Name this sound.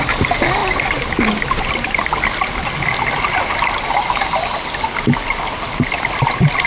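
water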